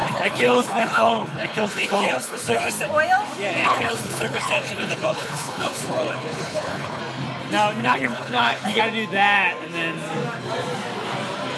Boone, NC, USA - Boone Saloon
A recording from 'Taco Tuesday' at Boone Saloon.